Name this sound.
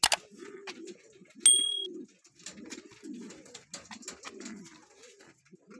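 pigeon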